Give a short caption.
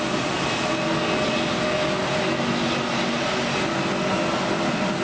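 Boeing 787-8 Dreamliner's Rolls-Royce Trent 1000 turbofan engines at take-off power during the take-off roll: a steady jet roar with several humming tones held through it.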